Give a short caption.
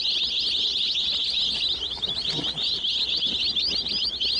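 A flock of baby chicks peeping, many high chirps overlapping into a dense, continuous chorus.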